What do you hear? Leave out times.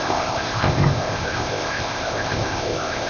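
Graphtec FC2250-60 flatbed cutting plotter cutting corrugated cardboard: a steady rushing hiss from the machine, with three brief motor whines as the cutting head moves.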